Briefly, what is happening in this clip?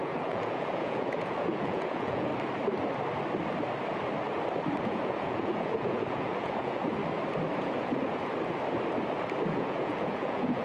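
Underwater hydrophone recording of melting glacier ice in an Arctic fjord: a steady, dense crackling hiss as trapped air escapes from the ice.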